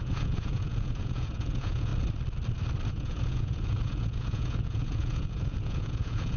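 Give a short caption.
Cruiser motorcycle running steadily at highway speed, its low engine drone mixed with wind rushing over the microphone.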